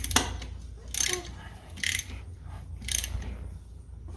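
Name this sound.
ratchet wrench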